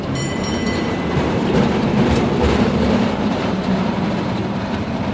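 Gondola cabin's carriage rumbling and clattering along the haul rope as it nears and runs past a support tower's sheaves, swelling to its loudest in the middle. A short high whine sounds about half a second in.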